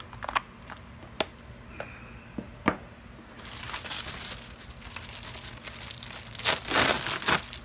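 Plastic packaging crinkling and tearing as a package is opened, loudest about two thirds of the way through. Before it, a few sharp clicks and taps of small items being handled.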